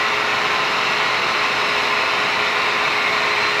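Steady electrical static of the lobby's neon lights: an even hiss with a faint constant hum-like tone running under it.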